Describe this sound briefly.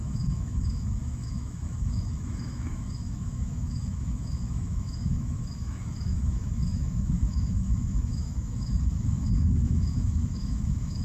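Crickets chirping in an even, steady rhythm over a constant high insect drone, with a low, uneven rumble underneath that swells and fades.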